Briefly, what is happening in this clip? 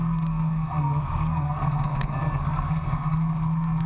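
Yamaha FZX250 Zeal's 250 cc inline-four engine running while riding.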